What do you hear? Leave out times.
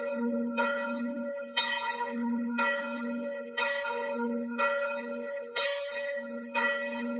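Large bronze church bell, cast in 1972, swinging in full and tolling for its daily noon ringing.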